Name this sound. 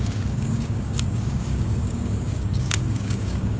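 plant stems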